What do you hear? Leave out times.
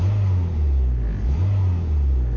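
1993 Honda Civic del Sol's four-cylinder engine idling while it warms up, heard from inside the cabin.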